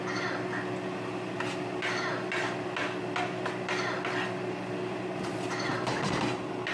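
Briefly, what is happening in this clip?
Plastic spoon stirring in a frying pan of chicken and melted butter, scraping and tapping against the pan in a string of short clicks and knocks, over a steady low hum.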